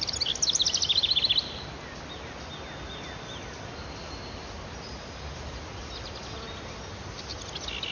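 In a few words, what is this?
songbird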